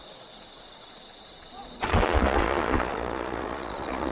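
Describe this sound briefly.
Six 30 cm (10-go) firework shells fired at once from their mortars.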